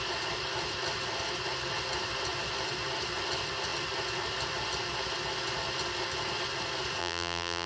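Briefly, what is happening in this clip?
KitchenAid Artisan stand mixer motor running steadily on a raised speed, its wire whisk whipping cream in the stainless steel bowl as the cream begins to thicken. A steady hum with a few constant whining tones.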